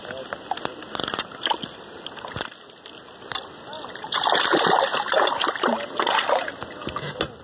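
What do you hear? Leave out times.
A low rumble.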